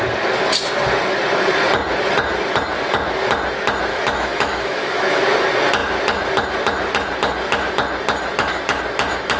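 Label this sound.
hammer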